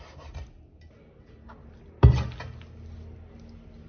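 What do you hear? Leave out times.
Chinese cleaver on a wooden chopping board, cutting raw chicken breast into cubes: a few separate knocks of the blade on the wood.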